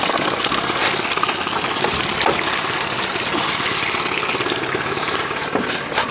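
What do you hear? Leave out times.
1996 Mercury 9.9 hp four-stroke tiller outboard running very quietly as the boat gets under way, with water rushing and splashing against the aluminum flat-bottom hull.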